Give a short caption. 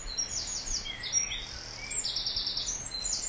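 Small songbirds singing.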